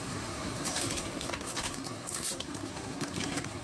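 A few faint, sharp clicks of small plastic and metal parts being handled as a laptop battery is seated and a small screwdriver is picked up for its screws, two of them stronger a little under two seconds in, over a faint steady hum.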